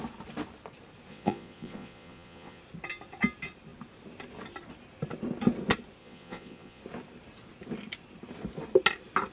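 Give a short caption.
Metal pry bars clinking and knocking against a wheel rim as a tire bead is levered over it by hand, in many irregular clanks.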